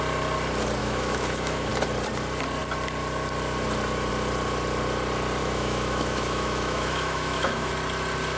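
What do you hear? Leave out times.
Small gasoline engine of a hydraulic log splitter running steadily, its tone shifting a few times as logs are split, with a few short sharp knocks.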